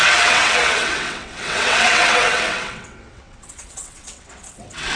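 Gantry of a homemade CNC plasma table pushed by hand along its rails: a steady rolling noise in two strokes of about a second and a half each, stopping about three seconds in.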